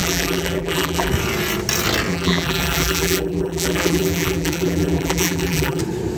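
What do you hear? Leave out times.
A cloth being rubbed back and forth over a kitchen countertop, wiping it clean. The rubbing is continuous and scratchy and rises and falls with the strokes, with a steady low hum underneath.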